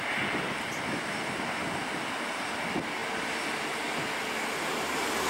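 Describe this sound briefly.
Airbus A320-214's two CFM56 turbofan engines running at low taxi power as the airliner taxis: a steady jet rumble with a high fan whine over it.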